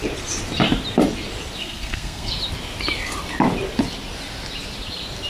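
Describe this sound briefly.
Feet landing on the ground from side-to-side squat jumps.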